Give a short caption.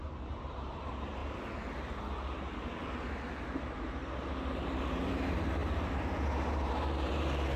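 Road traffic on a multi-lane road.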